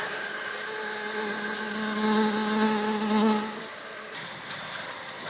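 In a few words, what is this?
brush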